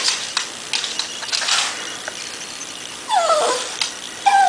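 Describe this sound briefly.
Small dog whining and whimpering in short, falling cries with an occasional yip, begging for treats in a stocking hung out of reach. Scattered sharp clicks and taps come between the cries.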